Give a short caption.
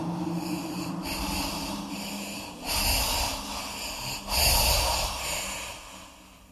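Slow, heavy human breathing.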